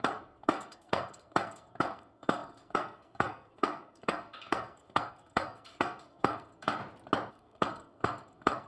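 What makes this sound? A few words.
mallet and chisel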